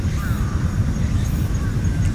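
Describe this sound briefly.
Four-week-old red Shiba Inu puppies making many short squeaks while nursing, over a steady low rumble.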